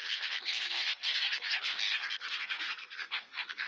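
Loud, continuous close rustling and flapping as a flock of black-headed gulls beat their wings and jostle for thrown bread, with rapid flutters throughout.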